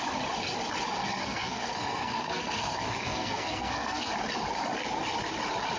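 A park fountain's single vertical water jet falling back into its round basin, giving a steady splashing hiss.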